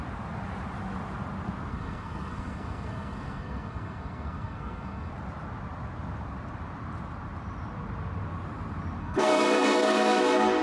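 Air train horn mounted on a lifted Ford Super Duty pickup blown twice: a loud blast of about a second and a half, then a short second blast after a brief gap, several tones sounding together. Before the horn there is only low steady background noise.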